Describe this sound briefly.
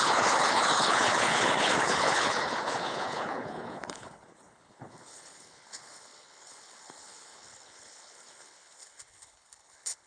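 Cone-shaped fountain firework (anar) spraying sparks with a loud, steady hiss and crackle.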